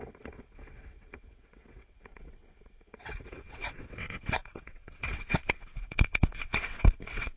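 Clothing and boots scuffing and scraping on rough rock as a climber shifts and scoots down a boulder slope. Faint rustling at first, then louder scraping and crunching from about two and a half seconds in, with several sharp knocks in the second half.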